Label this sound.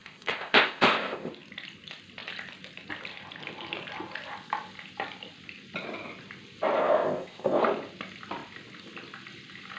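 frying butter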